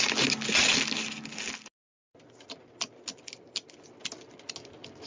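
Hands squeezing a textured green slime in a plastic bowl, giving a dense, loud crackling crunch for about two seconds. After a short break, a glossy purple slime is poked and pulled, with scattered soft clicks and pops as it sticks and releases.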